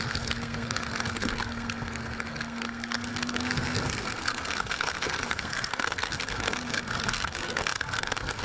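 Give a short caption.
Storm wind and rain battering a motorized outrigger boat at sea, a loud, dense rush that buffets the microphone. Beneath it the boat's engine drones as a steady low note.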